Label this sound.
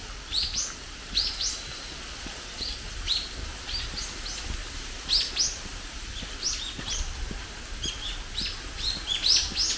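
birds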